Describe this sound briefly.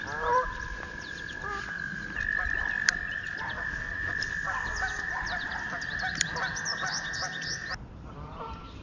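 Breeding chorus of spawning frogs and toads.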